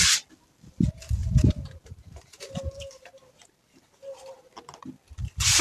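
Hands pressing a new plastic side tank onto a radiator core. The plastic rubs and scrapes against the core in two loud bursts, one right at the start and one near the end, with a few dull knocks in between.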